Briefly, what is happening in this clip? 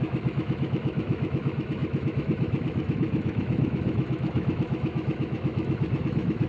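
Small outrigger boat's engine idling steadily with a rapid, even beat.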